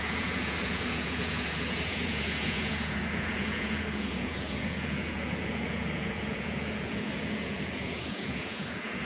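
A steady machine drone with a low hum.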